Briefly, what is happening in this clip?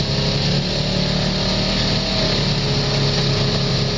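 Side-by-side UTV's engine running steadily while the vehicle drives along a dirt trail, heard from the driver's seat.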